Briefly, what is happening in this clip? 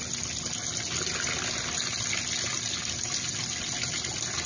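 Electrolux Perfect Wash top-loading washing machine in its rinse, its recirculation jet pouring fabric-softener water steadily down onto the wet laundry.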